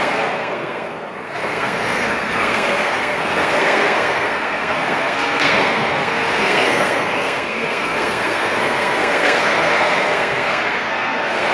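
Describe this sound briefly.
Magnetar heavyweight combat robot's brushless drive motors running as it drives and turns on the arena floor, held down by magnets, with a few sharp knocks along the way.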